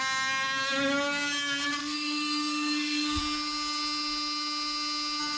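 Milwaukee cordless oscillating multi-tool cutting a square access hole into a ceiling: a steady high-pitched buzz. Its pitch dips briefly near the start and again about half a second in, then holds steady.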